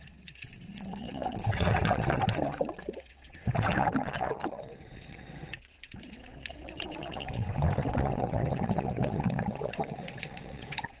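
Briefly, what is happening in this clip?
A scuba diver's regulator breathing underwater.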